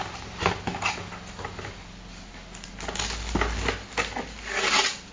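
Plastic wrapping rustling and a cardboard box being handled as plastic fan blades are pulled out, with scattered light taps and knocks.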